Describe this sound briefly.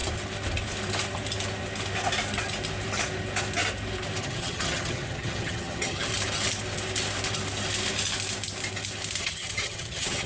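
An egg sizzling and crackling in hot oil in a Buffalo 5-ply stainless steel wok.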